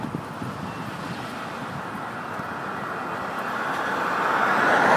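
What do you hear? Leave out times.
A road vehicle passing on wet pavement.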